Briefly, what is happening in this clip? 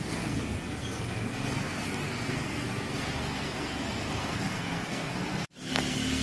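Road traffic: vehicle engines running with a low rumble.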